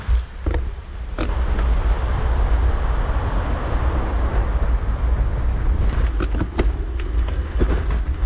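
Bicycle riding over a dirt forest trail: continuous tyre noise and wind buffeting on the microphone, with several sharp knocks and rattles from the bike as it hits bumps.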